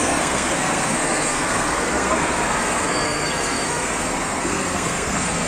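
Steady street noise: a constant roar and hiss with no distinct events, as of traffic on a city road.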